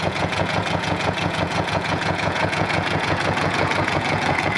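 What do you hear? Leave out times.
Isuzu 2AB1 25 hp marine diesel engine running steadily on a test stand, with an even, rapid pulsing beat that does not change in pace.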